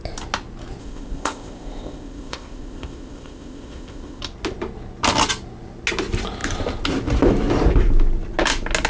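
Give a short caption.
Hand disassembly of a Worker Seagull foam-dart blaster.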